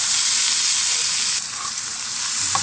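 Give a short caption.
Food frying in hot oil, a steady sizzle while a utensil stirs.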